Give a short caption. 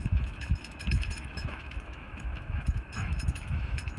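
A dog and its handler walking on asphalt: irregular footsteps and low thumps of handling or wind on the phone's microphone, with scattered light clicks.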